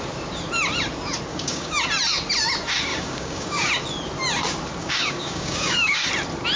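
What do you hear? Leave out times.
Birds calling: a busy, continuous run of short, harsh calls, each falling in pitch, coming in clusters of several at a time.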